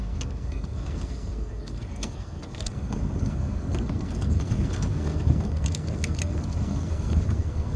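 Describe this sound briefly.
Hyundai Santa Fe SUV heard from inside the cabin, driving over a rough grass track: a steady low rumble of engine and tyres with scattered knocks and rattles.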